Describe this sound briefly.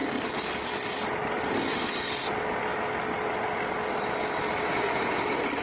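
Wood lathe running with a faint steady hum while a turning tool cuts a spinning spindle blank, a continuous scraping hiss of shavings that swells and eases with each pass of the tool.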